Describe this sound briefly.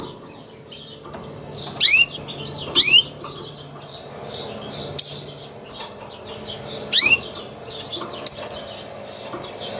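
Female canary giving its mating call.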